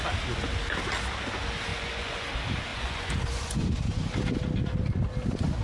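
Wind buffeting the microphone in uneven low gusts, strongest about three and a half to four and a half seconds in, over a faint steady hum.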